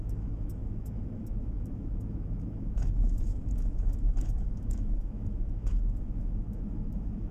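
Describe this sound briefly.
A car driving along a road, heard from inside the cabin: a steady low rumble of road and engine noise.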